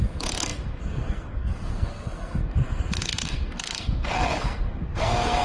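Huina 1592 RC excavator's electric motors and gearboxes whirring in several short bursts as the arm digs and the boom lifts. A longer burst near the end carries a steady whine.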